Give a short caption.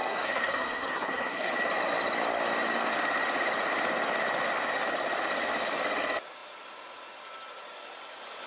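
Military transport helicopter's turbine engines and rotor running close by.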